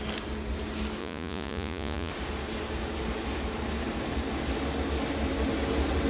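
PKP ET22 electric freight locomotive hauling tank wagons approaching: a low rumble with a steady hum, growing gradually louder.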